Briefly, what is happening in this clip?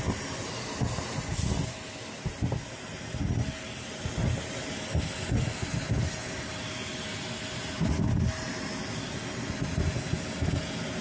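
Dyson vacuum running with its bare wand on carpet: a steady rushing hiss with a faint steady tone under it. Irregular short knocks and crackles come through it in clusters as clumps of lint, fluff and grit are sucked up the wand.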